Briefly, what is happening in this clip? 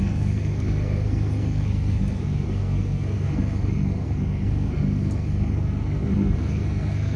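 A car driving, heard from inside the cabin: a steady low engine and road rumble with no speech.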